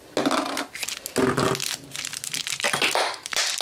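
A small hard-plastic toy container clicking and clattering as it is handled and falls off a desk, with a louder knock about one and a half seconds in and several sharp clicks later on.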